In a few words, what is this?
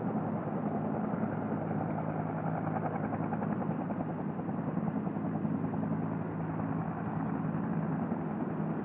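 helicopter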